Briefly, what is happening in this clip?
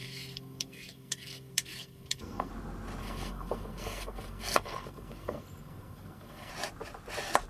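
Vegetable preparation: a hand peeler scraping potatoes.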